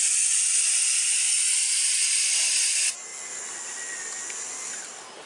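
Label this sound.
vacuum gripper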